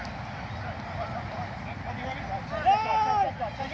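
Players' voices calling out across an open playing field, with one clear drawn-out shout about three seconds in, over steady outdoor background noise.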